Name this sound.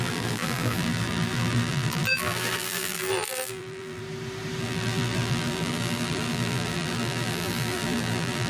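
video poker machine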